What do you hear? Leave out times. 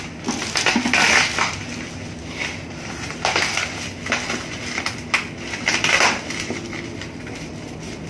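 Bubble wrap crinkling and rustling in irregular bursts as a bubble-wrapped package is handled and unwrapped.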